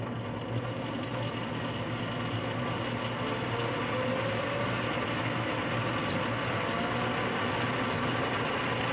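Hardinge HLV-H toolroom lathe running under power as its spindle speed is turned up with the variable-speed control: a steady mechanical whir that grows gradually louder, with a faint rising whine partway through.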